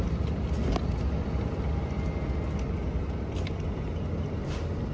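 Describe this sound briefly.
Mercedes-Benz O405NH city bus engine running steadily under way, heard from inside the cabin as a deep, even drone.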